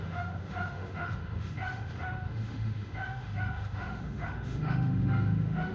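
A dog yipping in a quick, even series of short high-pitched yelps, about three a second, with a low rumble that swells about four and a half seconds in.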